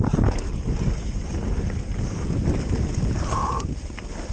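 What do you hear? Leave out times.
Mountain bike rolling fast down a dirt forest trail: wind buffeting the microphone, tyres running over dirt and dry leaves, and the bike rattling and knocking over roots and bumps.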